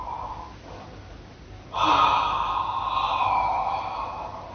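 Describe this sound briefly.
A man breathing slowly and audibly, about four deep breaths: hissing inhales and long exhales.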